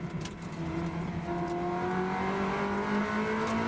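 Ferrari 360 Challenge race car's V8 engine heard from inside the cockpit, running under load, its note rising slowly as the car accelerates.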